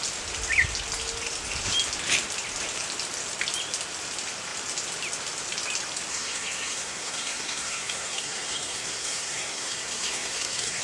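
Steady outdoor background hiss with scattered short, high chirps and faint call notes from small birds. Two low thumps come about a second and a half and one and a half seconds in.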